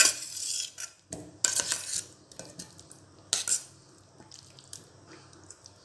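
Stainless steel bowl and spoon clinking against a steel mixer-grinder jar as chopped mango pieces are tipped and scraped in. Several sharp metallic clinks, the loudest roughly one and a half to two seconds apart, with softer taps and the wet slide of fruit between.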